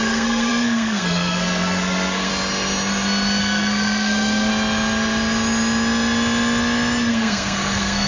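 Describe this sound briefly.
Mini Cooper GP1's supercharged 1.6-litre four-cylinder with a de-catted exhaust, accelerating hard.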